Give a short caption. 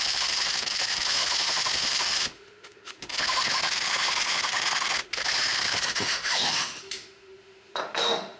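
Hacksaw cutting steel rebar clamped in a bench vise.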